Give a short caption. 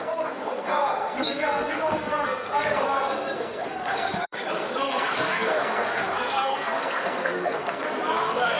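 A basketball dribbling on a gym court amid crowd chatter and shouting, echoing in a large hall.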